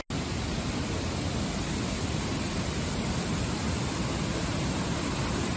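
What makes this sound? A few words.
waterfall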